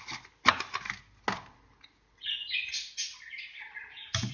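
Cardboard packaging and a plastic waterproof camera case being handled: light rustles and clicks, a longer scraping stretch in the middle, and a sharper knock a little past four seconds.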